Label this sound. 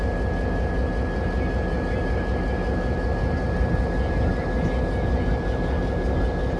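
diesel locomotive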